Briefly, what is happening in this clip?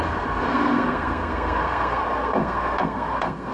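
Mallet striking a chisel to chop the recess for a lock keep out of a wooden door frame.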